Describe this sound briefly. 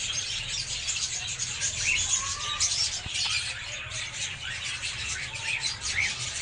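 Mixed aviary flock of cockatiels and lovebirds chattering: a dense stream of high chirps with many short rising calls repeated throughout, and some wing flapping.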